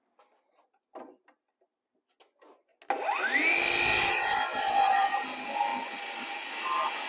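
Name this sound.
circular saw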